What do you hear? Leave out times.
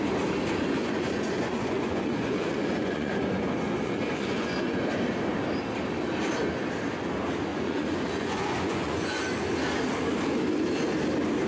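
Freight train cars rolling steadily past at close range, a continuous loud rumble of wheels on rail with some clickety-clack. Brief high-pitched wheel squeals cut in now and then.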